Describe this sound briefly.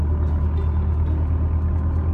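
Tractor diesel engine driving a wheat thresher, the two running together in a steady, loud mechanical drone as wheat sheaves are fed into the threshing drum.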